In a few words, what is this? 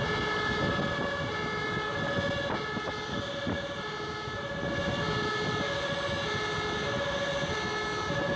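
siren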